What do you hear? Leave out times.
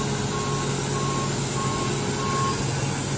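New Holland combine's diesel engine running steadily as the combine backs slowly off its trailer.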